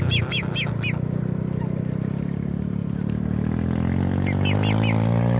Lodmoor bird reserve - with some boy racers at the beginning.